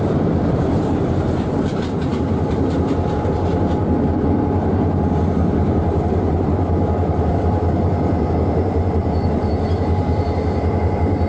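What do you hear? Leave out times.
Freight train of tank cars passing close by, the wheels rumbling steadily and clicking over the rail joints, with thin wheel squeals coming and going.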